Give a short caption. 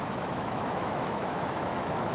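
Steady, loud wind noise rushing over the camera microphone during a skydive.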